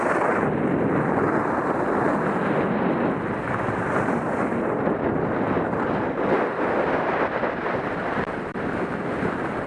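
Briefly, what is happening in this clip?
Wind rushing over a helmet-mounted camera's microphone during a downhill ski run, mixed with skis hissing on groomed snow.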